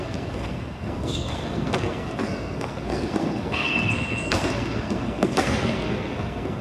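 Ball hockey play: scattered knocks of sticks and ball on the rink over a steady background din, with a short high squeak or whistle-like tone about four seconds in.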